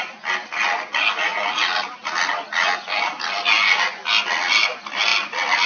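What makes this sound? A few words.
water bird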